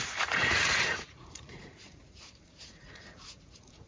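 Lace fabric pouch filled with loose sachet-scent granules, rustling as it is squeezed in the fingers for about the first second. Then faint scattered ticks as the granules leak through the lace and fall onto paper.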